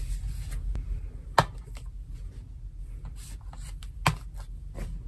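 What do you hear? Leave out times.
Hardback books and stiff cards being handled and laid on a bed: a few light knocks and taps with soft rustling, over a low steady room hum.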